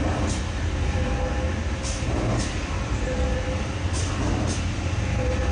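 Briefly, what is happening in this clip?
Paper core cutting machine running: a steady low motor hum.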